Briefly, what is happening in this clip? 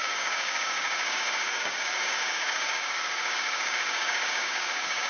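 1991 Ford F-150 engine revved and held at raised speed, with the new serpentine belt tensioner fitted.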